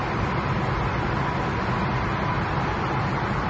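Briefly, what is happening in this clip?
Steady road noise inside a car's cabin as it drives through a highway tunnel: tyre and engine drone with a thin, steady whine, unchanging throughout.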